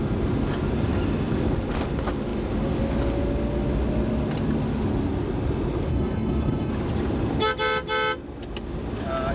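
Road and engine noise heard from inside a moving car, with a vehicle horn giving two short toots about seven and a half seconds in.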